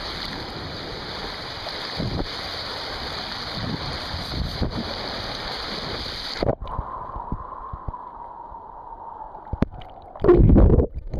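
Pool water churning with air bubbles, heard through a waterproof camcorder held in the water: a loud steady rush that goes suddenly dull and muffled about six and a half seconds in, with a faint steady hum. Near the end comes a short, loud, low thump.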